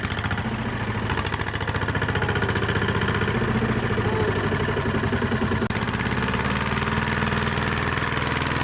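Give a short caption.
Single-cylinder diesel engine of a walk-behind two-wheel tractor running hard under load, its firing fast and even, as the tractor strains to pull its loaded trailer through deep mud.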